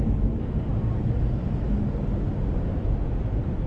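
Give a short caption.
Street traffic at a city intersection: a city bus and cars moving through, with steady engine hum and tyre noise.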